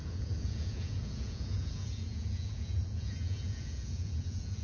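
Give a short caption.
Double-stack intermodal container train rolling past close by: the steady low rumble of the well cars, with high-pitched squealing and hissing of steel wheels on the rail.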